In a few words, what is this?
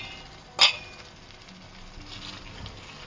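pot lid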